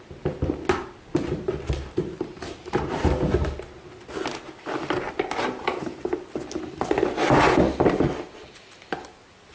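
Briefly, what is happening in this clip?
Parts of a Honda CR250R's plastic airbox being handled on a workbench: irregular knocks, clatter and scraping as pieces are moved and set down.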